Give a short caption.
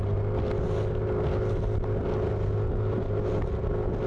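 Outboard motor of a small aluminium boat running steadily at speed.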